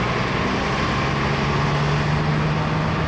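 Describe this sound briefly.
Pilatus PC-12's single turboprop engine running loud and steady as it lands and rolls out.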